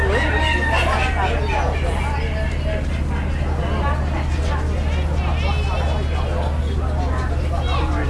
Burniston, UK - Fur and Feather ... Burniston and District Show ...
Fur and Feather tent ... walking round ... lavalier mics clipped to baseball cap ... calls from caged birds ... people talking ...
29 August